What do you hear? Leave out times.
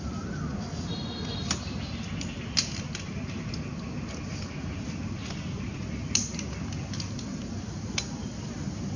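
Long-tailed macaque chewing soft, juicy fruit.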